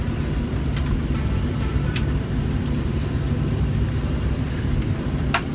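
Airliner cabin noise: a steady low rumble from the engines and air system, with two faint clicks.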